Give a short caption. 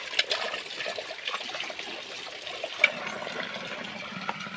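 Water pouring from a pipe spout and splashing onto rock, while a bundle of wooden chopsticks is rubbed together by hand under the stream.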